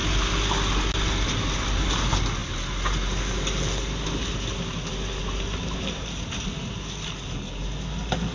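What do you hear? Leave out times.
A motorcycle on the move, its engine running steadily under heavy wind noise on the microphone.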